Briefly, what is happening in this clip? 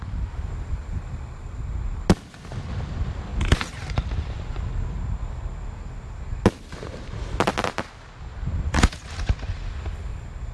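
Aerial fireworks shells bursting overhead.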